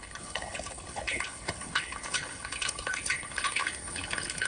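Mustard seeds popping and spluttering in hot oil in a brass uruli: a scatter of sharp little pops, sparse at first and coming thicker from about three seconds in.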